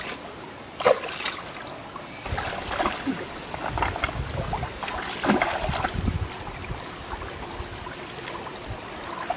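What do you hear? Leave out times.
Shallow stream trickling over rocks, with irregular splashes and sloshes as hands rinse a bunch of leaves in the water.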